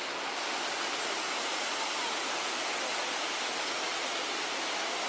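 Trevi Fountain's water cascading into its basin: a steady, loud rush of falling and splashing water that comes in abruptly just after the start.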